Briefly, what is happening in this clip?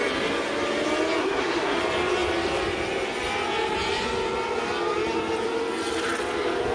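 A field of 600cc micro sprint cars racing, many motorcycle-derived engines running at high revs together. Their overlapping pitches waver up and down as the cars lap.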